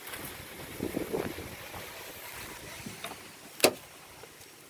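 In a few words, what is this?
car door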